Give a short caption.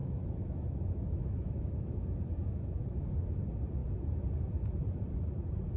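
Car travelling at highway speed.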